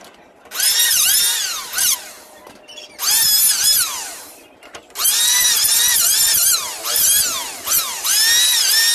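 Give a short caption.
Electric hand planer shaving the wooden rails of a door frame in repeated passes. Its high whine dips in pitch and recovers as the blades bite.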